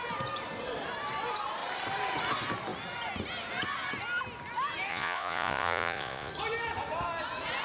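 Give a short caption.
Live basketball game sound in a gym: a ball being dribbled on the hardwood court, many short squeaks of sneakers, and indistinct voices of players and spectators throughout.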